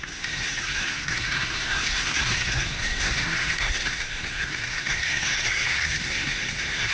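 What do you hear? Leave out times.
Skis running over packed snow.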